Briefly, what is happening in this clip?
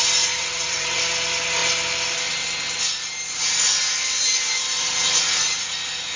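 Delta table saw running steadily while a small crosscut sled carries a wooden board through the blade, cutting off short blocks one after another.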